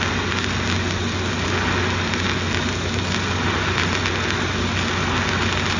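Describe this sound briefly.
TIG welding arc burning at about 150 amps: a steady sizzling hiss over a low hum, with a few faint crackles.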